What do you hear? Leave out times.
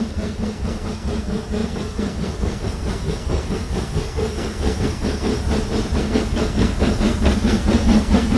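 SLM H 2/3 rack steam locomotive working uphill.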